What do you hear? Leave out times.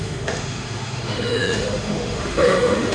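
An elderly woman's strained, wavering vocal sounds of effort, three short ones, as she is helped down into a chair.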